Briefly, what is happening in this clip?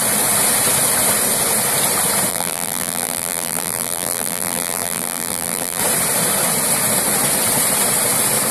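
Thick jet of water gushing steadily from a pipe outlet and splashing into a pool below, a constant rushing splash.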